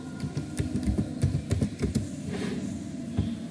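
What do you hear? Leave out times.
Typing on a computer keyboard.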